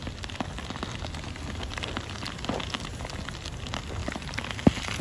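Foil-wrapped vegetables and a potato cooking over hot charcoal: a steady sizzling hiss with irregular sharp crackles and pops, one of them louder near the end.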